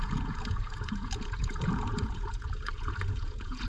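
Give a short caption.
Muffled underwater water noise picked up by a submerged camera: a continuous low rumble and sloshing that swells and fades unevenly, with scattered faint clicks.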